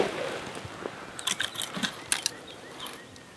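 Dry fallen leaves rustling and crunching as a person shifts and crawls on the forest floor, with a few short sharp crackles in the middle and more rustling near the end.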